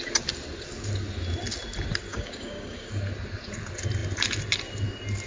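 Puppies suckling at their mother: faint wet smacking and chewing noises with scattered sharp clicks.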